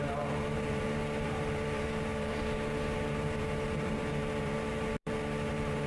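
Low steady electrical hum with hiss, the background noise of the recording, cut out for an instant about four and a half seconds in.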